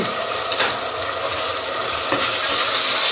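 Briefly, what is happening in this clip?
Onions, tomato paste and chopped tomato sizzling as they fry in a stainless steel pot while being stirred with a metal spoon, which clicks against the pot now and then.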